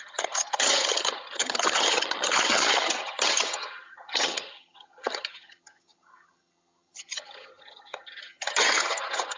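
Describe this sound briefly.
Plastic zip-top bags crinkling and rustling in irregular bursts as they are handled and opened.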